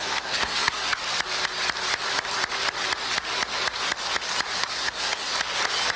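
A banquet crowd clapping in unison, a steady fast rhythm of about five claps a second.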